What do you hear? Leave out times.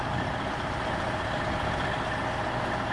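Semi truck's diesel engine idling steadily.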